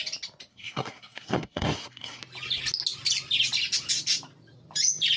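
Small caged aviary birds chirping rapidly in high, quick calls, with a few dull knocks, like a wooden nest box being handled, about a half to one and a half seconds in.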